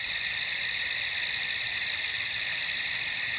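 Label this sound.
frogs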